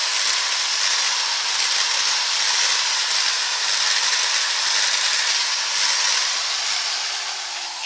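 Bosch GWS 1125 CE angle grinder's brushed motor running free with an uneven, surging sound: it sparks heavily and runs in jerks after new brushes were fitted, which the repairer traces to a deformed commutator.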